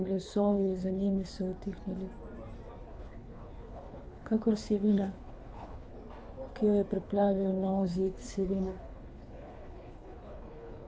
window, Novigrad, Croatia - Ko so se razpostavili ... skovirji večera
reading fragment of poem Lupine, Dane Zajc
12 July 2014